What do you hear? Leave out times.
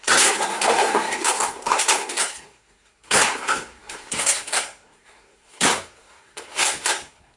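Pump-action X-Shot Ninja foam dart blaster being worked and fired over and over.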